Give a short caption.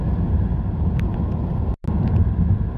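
Tyre and road noise of a car at highway speed, heard from inside the cabin: a steady low rumble.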